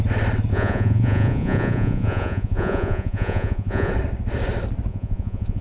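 Rider breathing hard into the helmet microphone, about three breaths a second, over a motorcycle engine idling, with a sharp louder gasp near the end.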